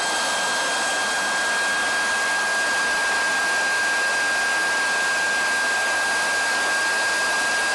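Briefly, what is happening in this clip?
Home-built miniature turbojet engine running steadily at speed: a loud rushing blast of exhaust with a steady high-pitched turbine whine that holds one pitch throughout.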